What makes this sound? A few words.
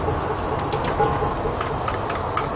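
ambience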